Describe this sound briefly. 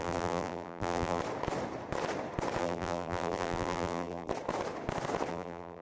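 A multi-shot fireworks cake firing a rapid, continuous volley of shells, launches and crackling bursts, with a few brief lulls.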